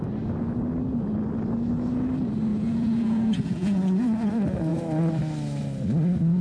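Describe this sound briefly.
Ford Fiesta RS WRC rally car's turbocharged four-cylinder engine at hard throttle on a gravel stage.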